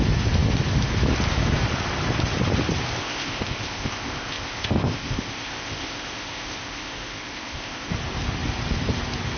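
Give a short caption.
Heavy rain pouring down in a steady hiss. A few short low rumbles break in.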